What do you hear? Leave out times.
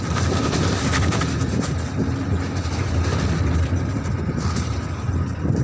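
A truck driving along a rough dirt road, heard from its open back: a steady low engine rumble and road noise, with a few short knocks.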